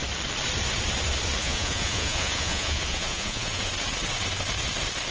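Ground fountain firework spraying sparks with a steady, loud hiss.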